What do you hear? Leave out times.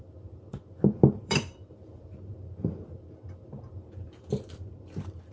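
Bowls handled and set down on a table.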